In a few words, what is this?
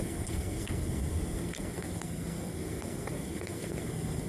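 clicks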